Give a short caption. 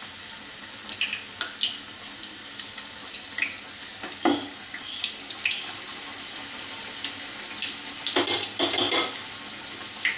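Batter-coated jackfruit bulbs deep-frying in hot oil.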